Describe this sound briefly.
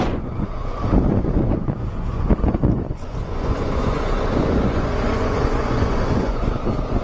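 Motorcycle engine running steadily under way, with wind rushing over the rider's microphone.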